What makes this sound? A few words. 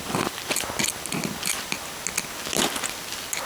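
cable cutting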